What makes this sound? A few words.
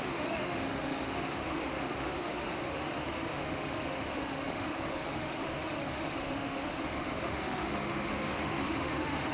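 wheel loader engine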